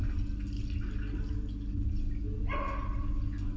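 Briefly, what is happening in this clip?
Muffled underwater pool sound: water sloshing and bubbling over a steady low hum as a dog swims.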